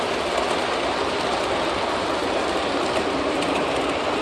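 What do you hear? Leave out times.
Long G-scale model freight train rolling past close by: the steady noise of many freight-car wheels running along the track.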